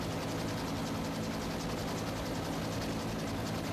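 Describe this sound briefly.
Bell UH-1 Huey helicopter in flight, heard from inside its cabin: a loud, steady turbine engine and rotor noise with several constant tones, unchanging throughout.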